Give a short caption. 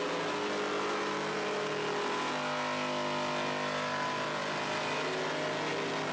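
Big-block Chevy 540 V8 of a mega truck held at high revs under full load in a tug-of-war truck pull.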